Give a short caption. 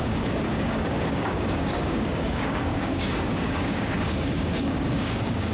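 Double-stack container freight train rolling past close by: a loud, steady rumble of steel wheels on the rails with scattered wheel clicks throughout.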